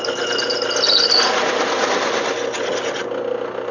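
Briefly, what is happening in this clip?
Drill press spinning a hole saw through plywood.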